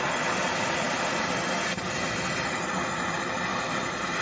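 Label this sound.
gas torch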